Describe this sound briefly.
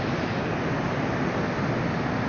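Steady loud industrial noise of a steel plant's converter shop as molten iron pours from a crane-held ladle into a steelmaking converter, an even rushing din without rhythm or pitch.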